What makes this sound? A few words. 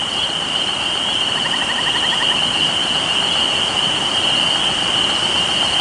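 animal chorus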